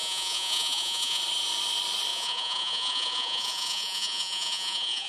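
DeWalt angle grinder running at full speed with a steady high whine and hiss, grinding down the top of a deadbolt sleeve. Near the end it is switched off and the whine falls as the disc spins down.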